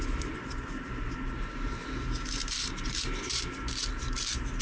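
Hands handling and fitting small parts on a metal RC truck axle: about seven short, sharp clicks and scrapes in the second half, over a faint steady background.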